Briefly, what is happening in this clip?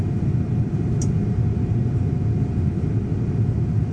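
Steady cabin noise of a Boeing 787-10 climbing after takeoff: a low, even roar from its GEnx-1B engines and the airflow past the fuselage, with a faint steady tone running through it.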